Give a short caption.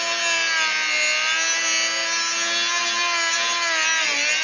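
Dremel rotary tool with a cut-off wheel grinding into a steel disc padlock, its motor giving a steady high whine.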